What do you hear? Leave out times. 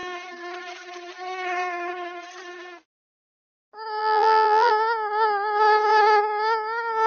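Mosquito wing whine.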